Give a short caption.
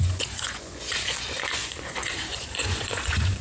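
Close-miked chewing: scattered wet mouth clicks and smacks while eating.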